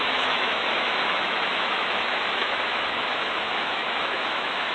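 Steady rain, an even hiss that holds level throughout.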